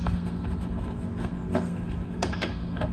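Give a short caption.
Scattered light clicks and ticks of a small hand tool against plastic trim and parts as hands work in a scooter's battery compartment.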